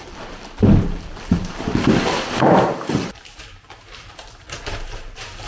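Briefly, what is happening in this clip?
Shopping bags rustling and groceries knocking as a bag is unpacked into a refrigerator.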